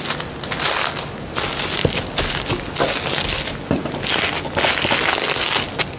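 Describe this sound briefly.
Plastic cling film crinkling and rustling in irregular bursts as hands wrap and fold it tightly around a lump of pie dough.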